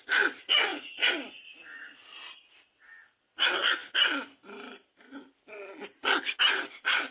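Puppy barking in quick runs of short, sharp yaps, three groups of them.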